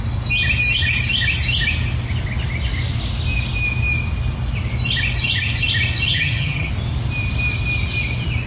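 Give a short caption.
Several songbirds singing together.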